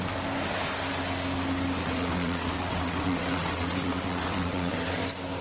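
A small boat's engine drones steadily under way, under a loud rush of water and wind as the hull runs through rough seas. The sound dips briefly near the end.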